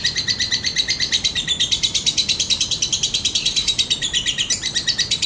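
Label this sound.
lovebird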